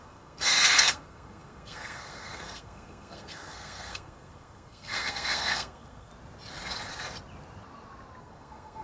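Aerosol spray can hissing in five short bursts of spraying. The first burst is the loudest.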